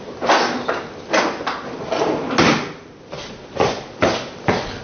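Cardboard shipping box being pulled and torn open by hand, its glued flaps scraping and ripping in irregular bursts, with one sharper, louder crack about two and a half seconds in.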